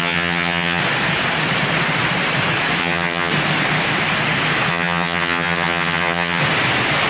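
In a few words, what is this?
waterfall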